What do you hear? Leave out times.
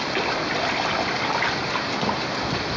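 Pool water sloshing and lapping.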